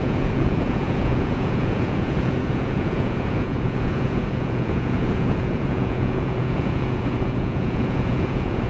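Motorcycle cruising at highway speed: steady wind noise buffeting the microphone over the engine running at an even pitch.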